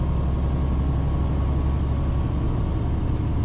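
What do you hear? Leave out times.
Steady low rumble of a semi truck cruising at highway speed, engine and tyre noise heard from inside the cab.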